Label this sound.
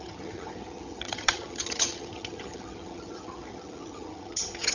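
keys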